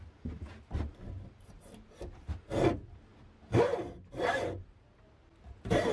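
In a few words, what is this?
file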